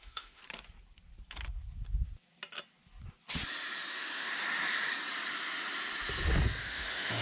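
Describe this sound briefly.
Light clicks and taps of brass fittings being handled on a fluid-extractor tank.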